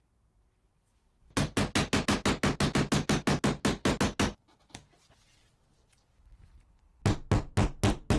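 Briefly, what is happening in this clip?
Hammer striking a punch through a thin black sheet to cut out small washers.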